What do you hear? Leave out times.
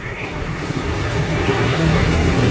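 Duckling peeping.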